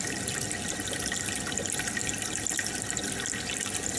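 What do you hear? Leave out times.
Steady bubbling and trickling of aquarium water from an air-stone bubble stream, with fine crackling pops of bursting bubbles.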